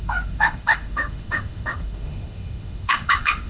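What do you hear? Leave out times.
Turkey calling: a run of short, evenly spaced yelping notes.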